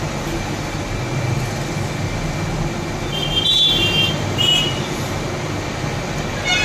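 Steady rushing of a hot air rework gun's blower, used to heat a phone logic board. A few short high-pitched tones sound about three seconds in and again near the end.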